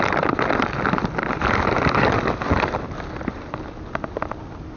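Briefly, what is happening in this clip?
Plastic lure packaging crinkling and rustling as it is handled.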